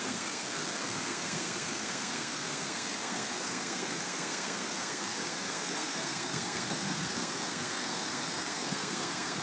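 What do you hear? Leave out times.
Large waterfall cascading over stepped rock ledges into a pool close by: a loud, steady, unbroken rush of falling water.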